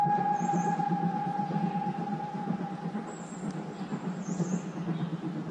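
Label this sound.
train whistle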